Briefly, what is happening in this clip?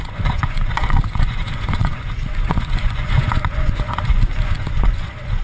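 Mountain bike riding fast down a rough grass and dirt trail: a steady low rumble of wind and tyres, with frequent sharp knocks and rattles as the bike hits bumps.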